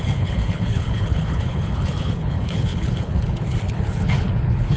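Wind buffeting the microphone: a steady low rumble, with a few faint clicks near the end.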